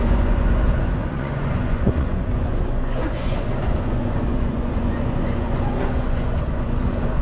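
Semi-truck's diesel engine running steadily, heard from inside the cab as a constant hum over a deep rumble; the deepest rumble eases about half a second in.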